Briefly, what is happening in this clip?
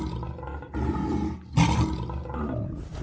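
Bowser's monster voice roaring and growling in a run of outbursts with short breaks between them. It stands in for his spoken lines.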